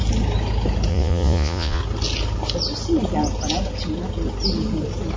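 Outdoor ambience: a steady low rumble, with people talking quietly and indistinctly in the second half and short high bird chirps now and then.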